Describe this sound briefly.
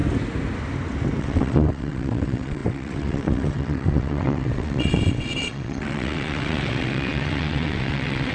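Street traffic heard from a moving vehicle: a steady engine and road rumble.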